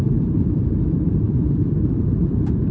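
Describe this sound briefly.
Cabin noise of a Boeing 737-800 in flight: a steady low rumble of its CFM56-7B jet engines and the airflow over the fuselage, unchanging in level.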